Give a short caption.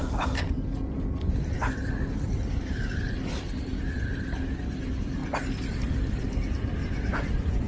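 Wind rumbling on the microphone on open water, under a faint steady low hum, with a handful of sharp clicks scattered through.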